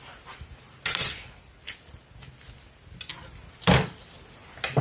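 A few sharp clicks and knocks of serving utensils against a wooden board and plates on a steel counter while meat is plated. The loudest comes about a second in, another near four seconds.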